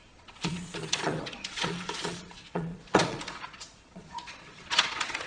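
Paper rustling and crinkling as a small wooden box is wrapped and handled, with a sharp knock about two and a half seconds in as the box is set down on the table.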